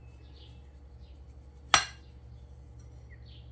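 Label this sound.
river water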